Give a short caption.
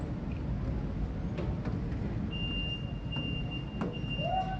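Steady low rumble of a ferry's engines and onboard machinery, heard from inside the ship's stairwell.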